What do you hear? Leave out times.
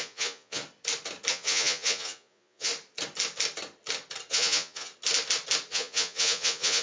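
1959 Smith-Corona Electra 12 wide-carriage portable electric typewriter being typed on: a fast run of key strikes, broken by brief pauses a few times, over a steady hum.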